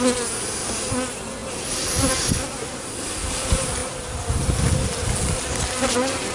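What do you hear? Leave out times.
A mass of honeybees buzzing in a steady hum around an opened hive as its frames are lifted out, with occasional low rumbles.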